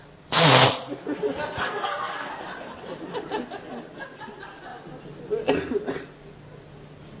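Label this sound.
audience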